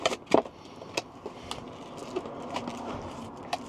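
Handling noise from unpacking a small 300-watt power inverter: a plastic bag rustling as the inverter and its cable are lifted out of a cardboard box, with scattered light clicks and taps.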